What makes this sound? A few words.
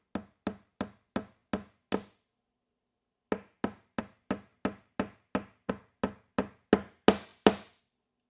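hammer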